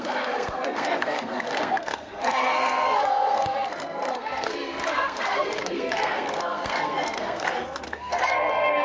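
A large crowd shouting and cheering, many voices at once, swelling into loud massed shouts about two seconds in and again near the end.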